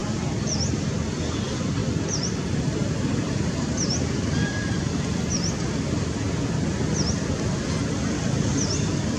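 Steady low rumble of road traffic, with a short high bird chirp that dips down and back up, repeated regularly about every second and a half.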